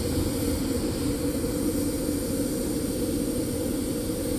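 Steady hiss of steam from a miniature live-steam locomotive standing still, venting in a plume from its stack.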